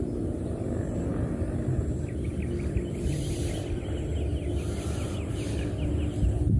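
Outdoor ambience by the water: a steady low rumbling background, with a faint, fast chirping trill from a bird or insect for a few seconds in the middle. Louder low thumps start near the end.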